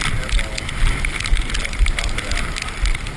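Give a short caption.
Wind buffeting the camera microphone in uneven gusts of low rumble, with scattered clicks and rustles.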